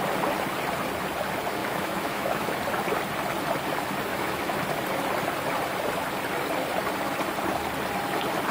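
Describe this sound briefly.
Small rocky stream running steadily, water pouring and splashing through a narrow gap between boulders.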